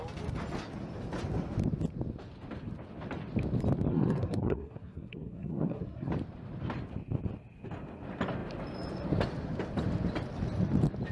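Narrow-gauge passenger train rolling across a trestle, heard from an open car: a steady rumble of running gear with repeated clicks and clacks of wheels over the rails.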